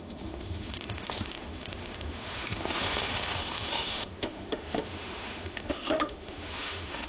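Split wooden kindling sticks being laid and shifted onto logs in a metal fire pit to build up a fire over a lit firelighter. Rustling and scraping in the first half, then several light wooden knocks and clatters in the second half.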